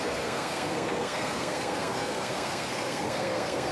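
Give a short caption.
NASCAR Nationwide Series stock cars' V8 engines at full throttle as the pack passes down the straight: a loud, continuous din, with engine notes falling in pitch again and again as car after car goes by.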